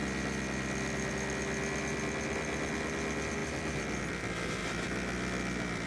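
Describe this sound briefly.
Paramotor engine and propeller running steadily and loud.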